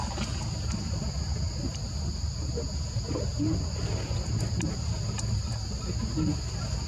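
Steady high-pitched insect chorus, holding two even high tones throughout, over a low rumble, with a few soft clicks.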